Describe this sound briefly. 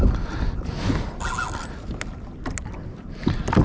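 Water slapping against a small boat's hull, with wind rumbling on the microphone.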